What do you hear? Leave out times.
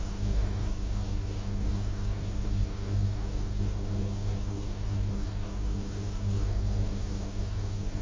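Steady electrical mains hum: a low buzz with many even overtones, under a constant hiss, unchanging throughout.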